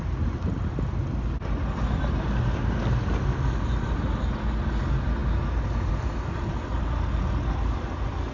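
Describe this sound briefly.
Truck diesel engines running steadily as a low rumble, with a few short clicks and hisses.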